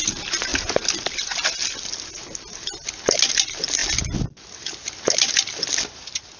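Water splashing and sloshing as a fish thrashes in a landing net at the surface, with sharp knocks and clatter from the net and gear against a small rowing boat.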